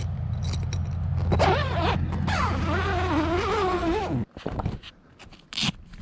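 Zipper on a truck roof-rack awning's vinyl cover being pulled open in long drags, a rasping buzz whose pitch wavers with the pulling speed, over a low rumble that cuts out about two-thirds of the way through. One short, sharp zip comes near the end.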